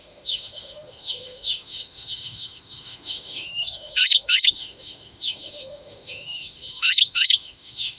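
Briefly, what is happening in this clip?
European goldfinch singing.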